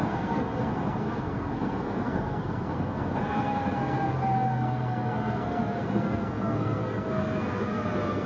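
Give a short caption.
Running noise heard from inside a Tatra T5C5 tram on its track, a steady rumble with the traction motors' whine falling slowly in pitch as the tram slows, arriving at a stop.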